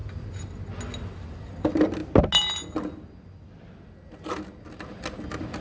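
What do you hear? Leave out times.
A metal spanner clinking and clicking against the oil drain bolt under a Royal Enfield Standard 350's crankcase as the bolt is worked loose. The clinks are scattered and irregular.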